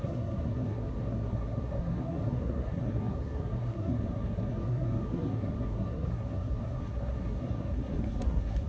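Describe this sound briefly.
Cabin noise of an Embraer 190 on the ground.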